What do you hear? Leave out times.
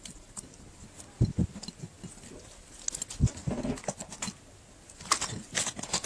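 Slime being squished and pulled apart by hand on a plate: scattered sticky clicks and crackles with a few soft low squelches.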